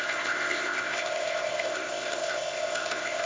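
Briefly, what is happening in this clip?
Milling machine's end mill cutting into the inside of an aluminium piston to lighten it: a steady spindle whine with the cutting noise of the tool in the metal.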